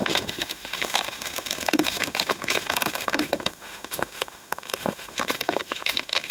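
Irregular clicks, knocks and rustling as a carpeted plastic boot side trim panel of a Range Rover L322 is handled and pressed back into place.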